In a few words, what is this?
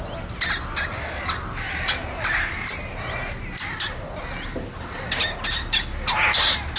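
goose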